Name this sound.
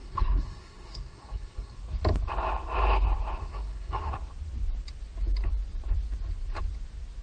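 ratchet wrench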